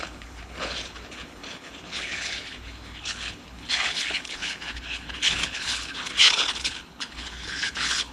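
The outer surface of a 200-4R transmission direct drum being wet-sanded by hand with a strip of 240-grit sandpaper soaked in transmission fluid, to take the glaze off. It makes a series of rasping scrapes that come faster and closer together in the last few seconds.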